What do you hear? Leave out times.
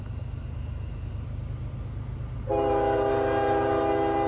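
Norfolk Southern freight locomotive's multi-chime air horn blowing long, long, short, long, the standard grade-crossing warning, over the locomotive's steady low diesel rumble.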